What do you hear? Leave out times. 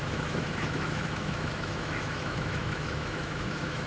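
Engine idling steadily, its low rumble swelling a few times, over a steady high tone.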